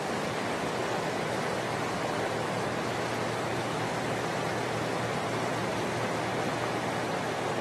Golden, South Tipperary, Co. Tipperary, Ireland - River Suir Movement at Golden
Sounding Lines is a visual art project by Claire Halpin and Maree Hensey which intends to encourage participants to navigate and encounter the River Suir in an innovative and unexpected way. Communities will experience a heightened awareness and reverence for the river as a unique historical, cultural and ecological natural resource. It is designed to take you places you might not otherwise go, to see familiar places in a new light and encourage a strong connectivity to the River Suir through sound and visuals.
This project was commissioned by South Tipperary County Council Arts Service and forms part of an INTERREG IVB programme entitled Green and Blue Futures. South Tipperary County Council is one of the partners of this European Partnership Project.
29 October 2013, 14:28